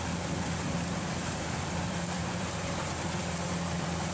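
Kubota DC-105X rice combine harvester running steadily while cutting and threshing ripe rice: a constant low diesel drone over a dense machine rush.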